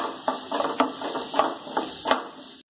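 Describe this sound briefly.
Chopped onions frying in oil in a non-stick kadai, a wooden spatula scraping and tossing them in quick repeated strokes over a steady sizzle.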